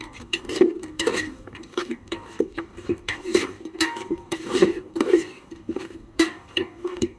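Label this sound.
stirring pot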